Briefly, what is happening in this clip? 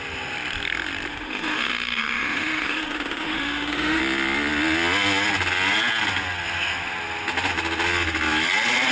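Dirt bike engine heard from on the bike, revving up hard and falling back again and again as the rider opens and shuts the throttle around a motocross track.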